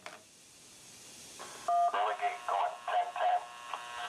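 Handheld two-way radio's speaker playing back a transmission, typical of a simplex repeater replaying what it recorded. After a few key clicks and a hiss, a short two-tone DTMF beep sounds about two seconds in, followed by a thin, narrow-band voice over the radio.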